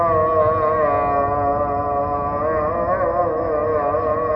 Marina Kalkan, Turkey - 915c Muezzin call to prayer (early morning)
Recording of an early morning call to prayer
AB stereo recording (17cm) made with Sennheiser MKH 8020 on Sound Devices MixPre-6 II.